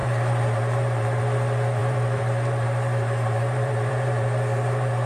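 Metal lathe running at a steady speed, a constant low hum with a steady whine, as the cutting tool turns the end of a steel hydraulic fitting.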